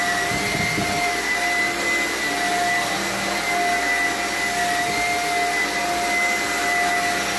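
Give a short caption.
Bagless upright vacuum cleaner running steadily as it is pushed over a rug and tiled floor, its motor holding a steady whine over the rush of air.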